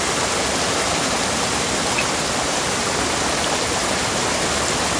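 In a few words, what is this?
flowing water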